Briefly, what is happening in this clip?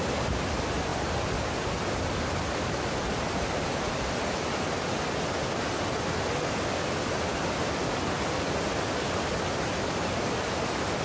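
Steady rushing of a waterfall, water pouring over the falls without a break.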